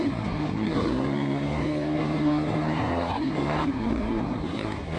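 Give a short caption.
Off-road vehicle engine running close up, revving up and dropping back again and again as it is ridden along a dirt track.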